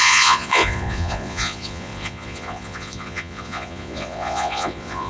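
Hot water poured from a saucepan into a bowl of ginger and rosemary, splashing loudly for under a second and ending in a light knock, then a thin, quiet trickle with faint drips.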